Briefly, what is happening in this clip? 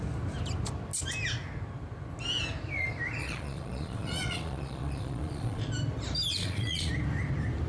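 Rose-ringed parakeet giving short, sharp chirps and squawks, with a few loud calls scattered among softer ones, over a steady low rumble.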